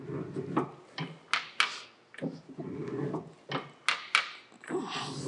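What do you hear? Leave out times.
A 5/16 inch keyway broach being pushed through a pulley bore in an arbor press: a rough grinding crunch as each tooth cuts.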